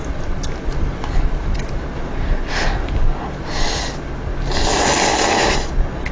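Instant cup noodles being slurped: a few short slurps, then a longer, louder slurp about four and a half seconds in, and a short sip of broth from the cup near the end.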